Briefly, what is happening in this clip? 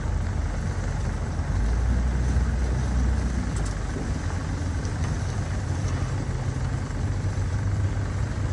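Boat motor idling steadily with a low rumble.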